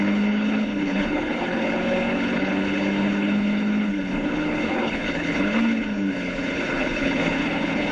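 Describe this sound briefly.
BMW 2002 race car's four-cylinder engine heard from inside the cabin, pulling hard with its pitch climbing through the gears and dropping at each change, with brief up-and-down blips between. It is being short-shifted to spare an engine that is overheating.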